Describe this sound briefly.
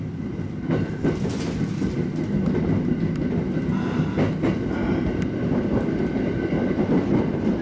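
Inside a JR East 701 series electric train pulling out of a station and picking up speed.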